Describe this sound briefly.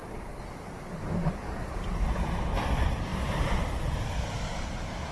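Ocean surf: waves breaking and washing up a sandy beach, with wind rumbling on the microphone.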